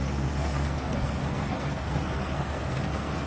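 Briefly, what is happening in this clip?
Truck engine and road noise heard from inside the cab while driving: a loud, steady low drone with a rushing noise over it.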